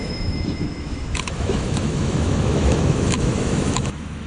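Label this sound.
wind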